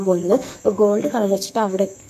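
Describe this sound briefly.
A woman speaking in continuous short phrases.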